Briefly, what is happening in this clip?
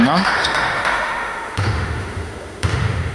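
A basketball bouncing and being dribbled on a wooden court, with repeated sharp bounces through the whole stretch, among players' voices in a large arena.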